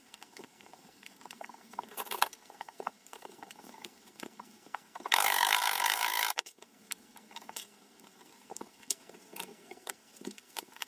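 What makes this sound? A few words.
glass tile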